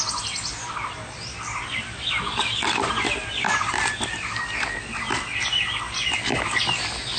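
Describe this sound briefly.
Small birds chirping and singing, with short rising and falling whistles throughout. A few sharp taps and rustles come from a cast net and flapping fish being handled on grass.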